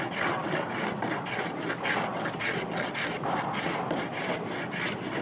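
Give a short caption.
Travisher, a curved-sole spokeshave, cutting shavings from a hollowed wooden chair seat, each push a sharp scraping slice.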